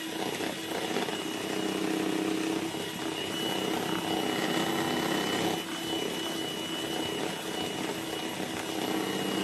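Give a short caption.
Electric hand mixer running steadily, its beaters whipping egg whites with powdered sugar in a bowl: a motor hum with a high whine.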